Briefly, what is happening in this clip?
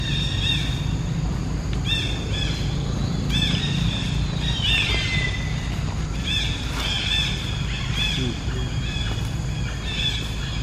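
Outdoor ambience.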